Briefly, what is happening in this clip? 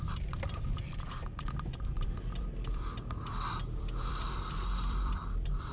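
Car cabin noise while driving: a steady low rumble of engine and road.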